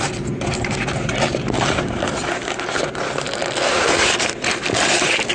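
Small cardboard product box being opened by hand: the end flap is worked open and the packaging inside is pulled out, with crinkling and rustling and many small clicks and scrapes.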